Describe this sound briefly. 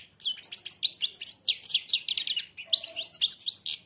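European goldfinch singing with its beak almost closed.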